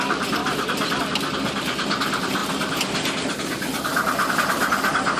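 Steam traction engine pulling a plow through soil, heard from the plow: a steady mechanical noise with a fast pulsing rattle that gets louder about three and a half seconds in.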